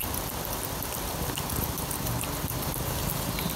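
A cat licking and chewing at a squeezed sachet of lickable cat treat, biting at the packet: a run of faint, irregular small clicks and smacks.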